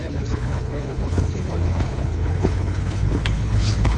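Low, steady rumble of the Tank 300 SUV's engine as it moves slowly on the muddy off-road slope, with a few faint clicks from the track.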